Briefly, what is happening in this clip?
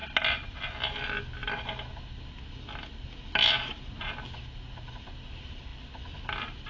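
Irregular short scrapes and taps of a small hard object against the glass of a lizard terrarium, coming in uneven clusters. A low steady hum runs underneath.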